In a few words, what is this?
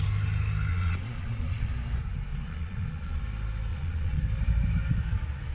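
car engine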